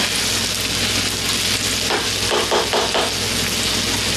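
Burger patties sizzling steadily in a pan. A spoon knocks about five times, a little over two seconds in, as mayonnaise is scooped from the jar.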